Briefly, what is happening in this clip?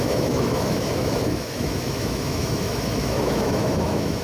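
Khlong Saen Saep canal express boat's diesel engine running, a loud steady rumble with a few brief dips.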